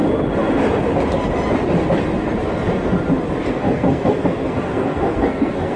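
Local passenger train running, heard from inside a crowded carriage with its doors open: a steady noise of the wheels and carriage on the track.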